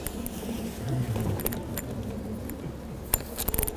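Rummaging through a bag on the floor: faint rustling and handling noise, with a quick cluster of clicks and knocks near the end.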